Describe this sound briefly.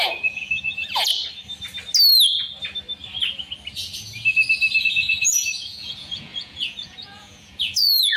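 A caged raja perling (Sulawesi myna) singing vigorously.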